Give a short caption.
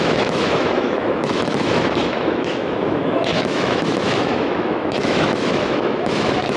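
Fireworks display.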